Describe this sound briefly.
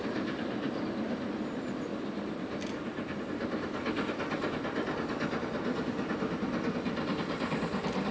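LNER K1 class 2-6-0 steam locomotive hauling a train of coaches.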